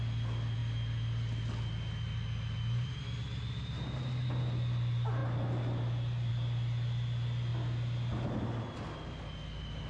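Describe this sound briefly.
Golf cart motor whining as it tows a heavy rolling toolbox off a trailer, the whine rising and falling in pitch as the cart speeds up and slows, over a steady low hum. Crunching from the trailer floor under the toolbox's casters.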